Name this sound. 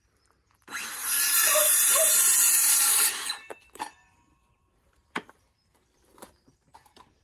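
circular saw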